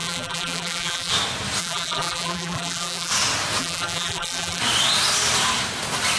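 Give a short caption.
Team Associated RC10 Worlds car, an electric two-wheel-drive 1/10 buggy, running laps on a dirt track. Its motor whine and tyre hiss swell and fade several times as it passes and brakes.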